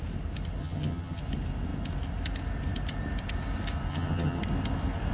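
Diesel locomotives of an approaching Union Pacific freight train rumbling low and growing gradually louder. Scattered sharp clicks run through it, and a faint high whine comes in about halfway.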